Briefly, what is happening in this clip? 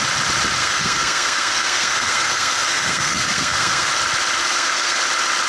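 Suzuki Grand Vitara 2.4-litre four-cylinder petrol engine idling steadily with the bonnet open, with a steady high whine over the idle.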